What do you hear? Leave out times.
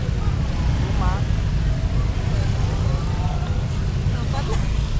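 Steady low rumble of a car moving slowly in congested street traffic, with faint voices of people nearby.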